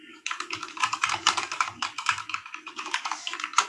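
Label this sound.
keyboard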